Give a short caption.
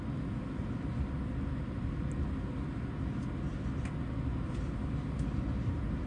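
Steady low rumble inside a passenger coach of a Class 68 diesel-hauled train pulling slowly away from the platform, with a few faint clicks.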